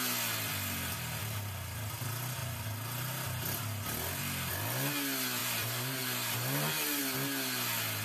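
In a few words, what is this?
motorcycle engine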